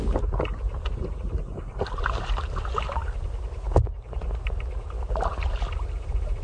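Water splashing and sloshing as a channel catfish is grabbed by hand in shallow pond water, with one sharp splash about three and a half seconds in. Wind rumbles on the microphone underneath.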